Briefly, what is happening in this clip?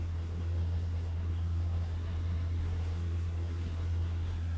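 Tour boat's engine droning as a steady low hum, with wind and water rushing past.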